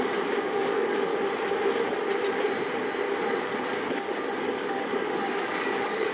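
Uijeongbu Light Rail rubber-tyred automated train heard from inside the car while running along its elevated guideway: a steady running noise with a constant humming tone over it.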